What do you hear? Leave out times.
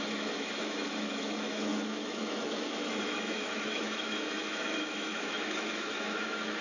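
Carolina horizontal metal-cutting band saw running with its blade cutting through square steel tubing under a heavy feed, a steady motor hum and blade noise.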